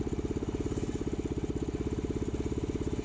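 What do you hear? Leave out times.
Tillotson 212cc single-cylinder four-stroke engine, with a header pipe, running at a steady speed with a rapid, even exhaust beat while its new Tillotson TCT carburetor is being tuned.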